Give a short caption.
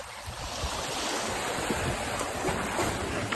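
Small waves washing and lapping against the boulders of a rock jetty, with wind buffeting the microphone.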